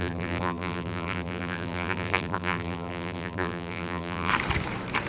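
Soft, scattered clicks and rustles from a dog lying close by on a rug: small mouth and body noises, a few to the second, with no barking.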